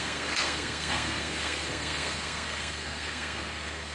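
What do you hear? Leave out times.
Paddle steamer lying at the landing stage, a steady hiss over a low machinery hum.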